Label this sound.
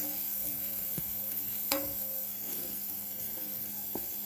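frying food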